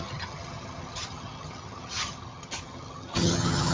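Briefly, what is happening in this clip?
Heavy diesel dump truck engine running hard under load.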